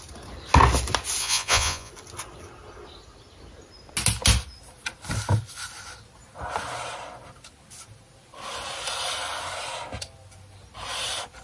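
Several sharp knocks as a book is handled on a wooden desk, followed by three scratchy strokes of a highlighter marking its pages.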